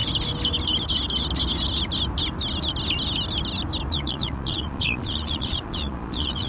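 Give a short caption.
Nestling songbirds calling inside a nest box.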